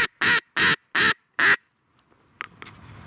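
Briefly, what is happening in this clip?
Mallard duck call blown as a quick string of about a dozen loud quacks.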